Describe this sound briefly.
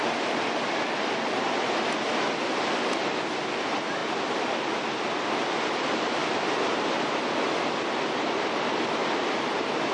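Steady rushing roar of the Montmorency Falls waterfall, running high with spring meltwater.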